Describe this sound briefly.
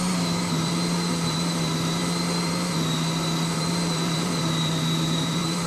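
Philips countertop blender running steadily, puréeing spinach into a thick green paste, its motor hum and high whine holding one pitch.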